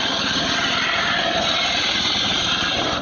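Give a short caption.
Engine-driven homemade portable sawmill running and cutting a log. The engine runs steadily throughout, while the high sawing hiss drops away for stretches and comes back as the blade goes in and out of the wood.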